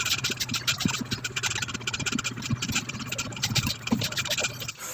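Soldering iron tip on a circuit board's solder joints, giving a faint rapid crackling and scratching while it melts the solder to remove a capacitor. The crackling stops about four and a half seconds in.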